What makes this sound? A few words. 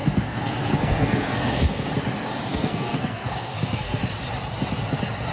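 train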